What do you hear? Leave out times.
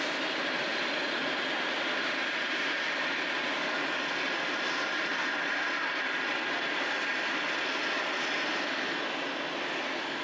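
Eurocopter EC135 air-ambulance helicopter running on the ground with its rotor turning: a steady turbine whine and rotor noise.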